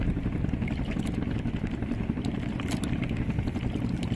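Steady low rumble of a small boat at sea, with a few faint clicks.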